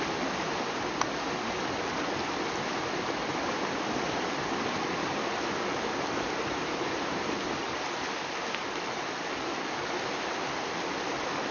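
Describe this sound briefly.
Fast whitewater rushing steadily through the rapids of a slalom course, a continuous hiss.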